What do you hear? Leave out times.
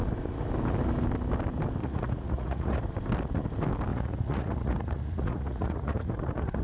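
Moto Guzzi Bellagio's V-twin engine running steadily while the motorcycle is ridden, mixed with wind rushing over the microphone.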